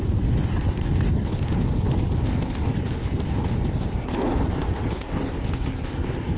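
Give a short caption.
Mountain bike riding down a gravel track: steady rumble of tyres on gravel and wind on the microphone, with scattered clicks and rattles from the bike over bumps.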